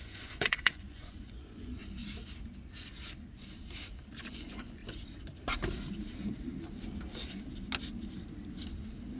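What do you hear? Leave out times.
Gloved hands working on diesel injector return-hose fittings in a van's engine bay: scattered clicks and scrapes of plastic and rubber.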